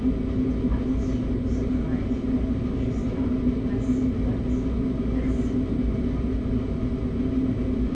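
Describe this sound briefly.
Steady electrical hum inside the cab of an RER B commuter train standing at a platform.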